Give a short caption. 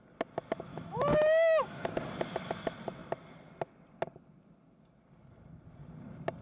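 Wind rushing loudly over a body-worn camera's microphone as a rope jumper free-falls and swings on the rope. The jumper lets out four long yells that rise and fall in pitch.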